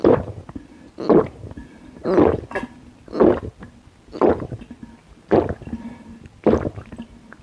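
A person gulping down grapefruit juice without a break, drinking from a large glass jug: loud, regular swallows about once a second, eight in all.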